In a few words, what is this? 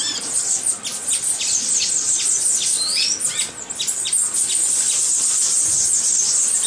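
insects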